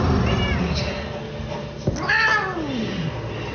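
A house cat meowing: a short call about half a second in, then a louder, longer meow near the middle whose pitch slides down, with a sharp tap just before it.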